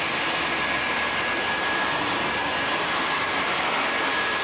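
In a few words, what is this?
hammer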